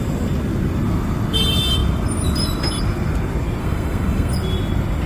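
Steady street traffic rumble from passing vehicles, with a brief high-pitched ring about one and a half seconds in.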